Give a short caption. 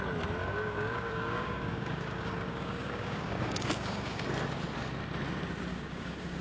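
Snowmobile engines running as the sleds set off along a snow trail.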